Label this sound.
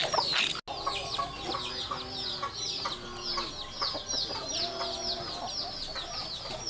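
fish scaling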